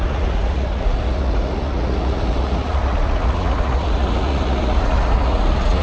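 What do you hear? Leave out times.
Heavy diesel truck engine running steadily at a low rumble.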